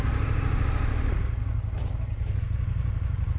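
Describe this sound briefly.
Petrol running from a pump nozzle into a motorcycle's fuel tank, a steady hiss.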